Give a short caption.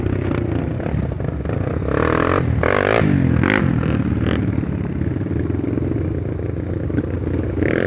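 Honda 400EX quad's single-cylinder four-stroke engine running under a rider, its revs rising and falling as it is ridden.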